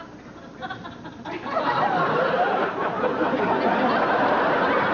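Studio audience laughter, swelling up about one and a half seconds in and holding steady.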